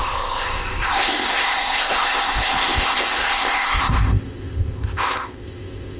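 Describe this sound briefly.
Huina 1569 radio-controlled toy bulldozer's electric drive motors and gearboxes whining in repeated stop-start bursts as it pushes soil and leaves.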